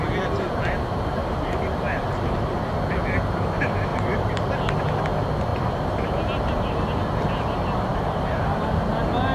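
Open-air ambience over a steady low hum, with distant voices and scattered short calls.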